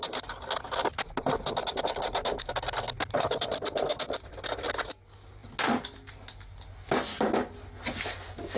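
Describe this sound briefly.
Ratchet wrench with a 10 mm socket clicking rapidly as it unscrews the bolts that hold the stator of a direct-drive washing-machine motor.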